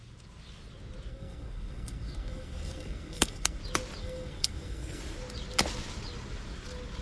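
Outdoor ambience: a low rumble of wind on the microphone, birds calling faintly in the background, and several sharp clicks, the loudest about three and a half and six seconds in.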